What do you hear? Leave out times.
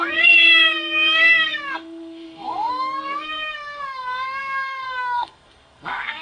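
Cats caterwauling at each other: long, drawn-out yowls that rise and fall, about four of them, over a lower held tone.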